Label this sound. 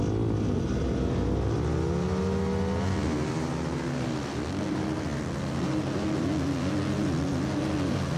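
motorcycle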